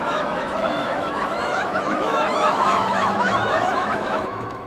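Many overlapping voices snickering and chuckling together, a dense layered laughter that fades out near the end.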